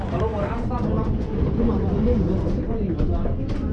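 Indistinct voices of people talking, over a steady low hum and rumble, with a few short sharp clicks.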